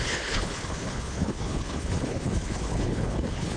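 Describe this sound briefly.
Wind buffeting the microphone, a steady low rumble over the wash of waves against the jetty.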